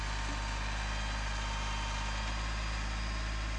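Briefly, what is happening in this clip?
Tractor engine running at a steady speed, close by, with no change in pitch.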